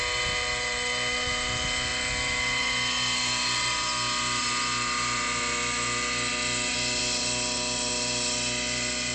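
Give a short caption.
Engine of a radio-controlled model helicopter running steadily with the rotor.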